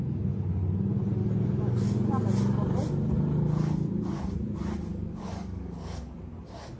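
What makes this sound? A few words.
broom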